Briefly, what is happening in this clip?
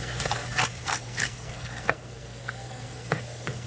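Knife working on fish on a cutting board: irregular sharp clicks and scrapes, over a steady low hum.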